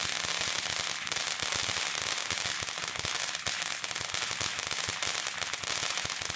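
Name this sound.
firework fountain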